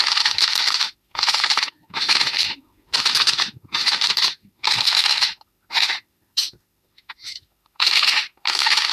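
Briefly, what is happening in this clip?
A metal blade scraping along the edge of a black plastic motorcycle headlight visor, shaving off plastic. A few faint scrapes come first.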